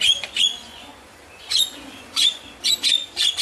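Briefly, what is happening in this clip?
Javan myna singing in phrases of rapid clicking chatter mixed with whistled, rising and falling notes, broken by brief pauses.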